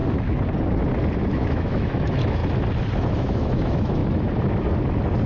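Wind buffeting an action camera's microphone on a moving mountain bike, a steady loud low rumble.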